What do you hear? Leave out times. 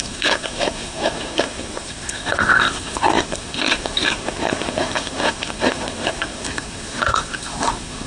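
Close-miked chewing and crunching of a dry lump of white clay: a steady run of small crisp crackles, with louder crunching bites several times.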